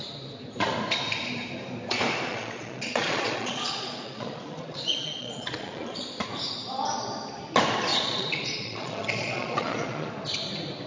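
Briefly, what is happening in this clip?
Badminton doubles rally in a large hall: repeated sharp racket strikes on the shuttlecock and short high squeaks of shoes on the court floor, over steady crowd voices.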